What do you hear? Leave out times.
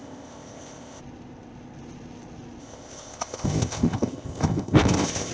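Steady road noise inside a car on a wet road.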